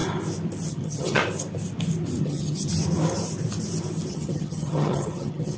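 Wide flat brush stroking gouache across paper: soft repeated brushing strokes that swell and fade at an uneven pace, with a light knock just at the start.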